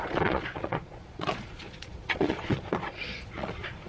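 Paper gift bag crinkling and rustling as small boxed presents are handled and packed into it, a run of short irregular crinkles and taps.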